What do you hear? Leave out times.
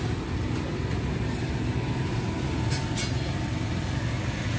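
Steady low engine hum under even street noise.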